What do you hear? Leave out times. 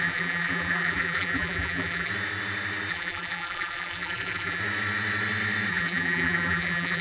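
Multirotor drone's electric motors and propellers running in flight, heard close up from the camera mounted on the drone: a steady, loud hum with a high buzz.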